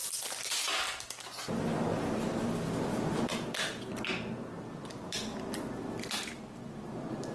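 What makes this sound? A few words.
plastic packaging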